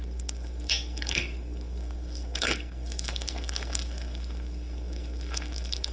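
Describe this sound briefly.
Hands kneading and folding a big tub of mixed slimes studded with foam beads, giving irregular pops, clicks and crackles.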